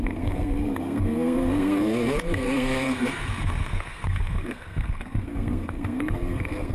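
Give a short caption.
KTM SX 250 two-stroke motocross bike engine revving hard under a helmet-mounted camera, its pitch repeatedly climbing and dropping as the rider accelerates and backs off around the track.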